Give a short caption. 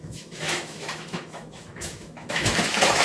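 Kitchen handling sounds while sugar is fetched.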